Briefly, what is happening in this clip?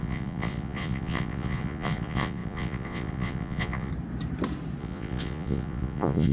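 Small clicks and ticks of hex drivers and screws on a carbon-fibre quadcopter frame as its top plate is screwed down.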